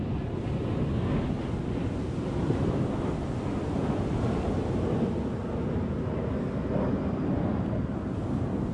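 Wind rumbling on the microphone over the steady wash of surf on a sandy beach.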